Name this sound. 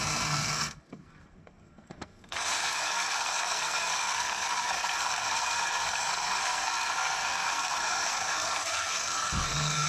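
coffee grinder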